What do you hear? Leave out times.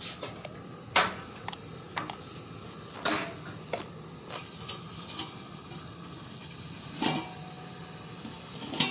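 Stainless steel pot, lid and spoon clinking against each other: a string of sharp metallic clinks with a brief ring.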